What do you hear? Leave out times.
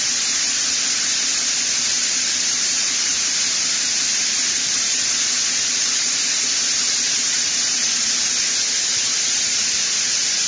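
Large compressed-air-started stationary diesel generator engine running with its cylinder taps open, the engine's firing coming through as a loud, steady hiss with a fast even pulse. The taps are opened to shut the engine down.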